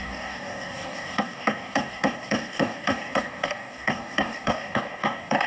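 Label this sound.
chisel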